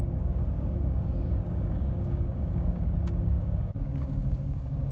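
Road and engine noise inside a truck's cab at highway speed: a steady low rumble with a droning hum. About four seconds in there is a brief dip and the hum settles a little lower in pitch.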